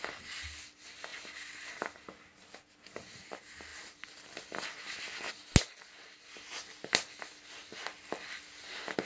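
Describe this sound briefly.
Fingernails scratching and squeezing a skein of metallic yarn and its paper label band.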